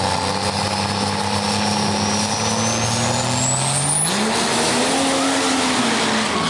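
Diesel drag-racing pickup's engine running hard at the start line, its note and a high whistle creeping steadily higher as it builds up. About three and a half seconds in, the engine note jumps up sharply as the truck launches, then rises and falls away again near the end.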